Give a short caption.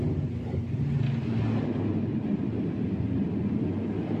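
Turboprop airliner's engine and propeller heard from inside the cabin during the landing roll on the runway: a loud, steady low drone with a pulsing hum.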